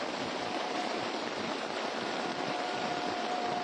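Heavy downpour: a steady, even hiss of torrential rain.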